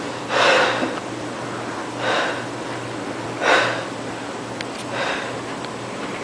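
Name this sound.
breathing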